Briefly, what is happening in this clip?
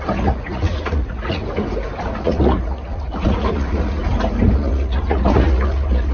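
Sea water lapping and slapping against a small boat's hull in irregular soft splashes and knocks, over a steady low rumble.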